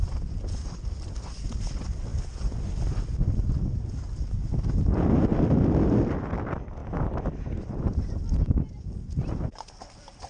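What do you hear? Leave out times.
Hooves of a ridden horse galloping over grass.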